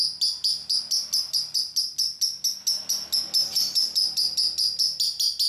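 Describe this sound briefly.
Lovebird 'ngekek' chatter: a few short high chirps.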